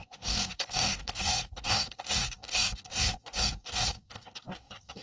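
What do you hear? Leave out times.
Manual chain hoist being hauled hand over hand to lift the front of a zero-turn mower.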